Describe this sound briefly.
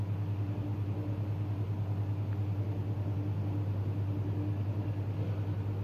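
Domestic cat purring steadily: a low, even rumble with a fast flutter, with a few faint clicks from its tongue as it licks its fur.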